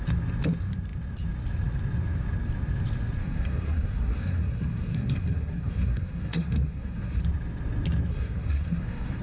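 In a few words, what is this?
ratchet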